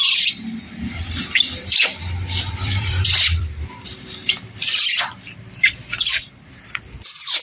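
Baby monkey giving a string of short, shrill screeches and squeals, several falling in pitch, as it clings to a bamboo pole. The calls stop shortly before the end.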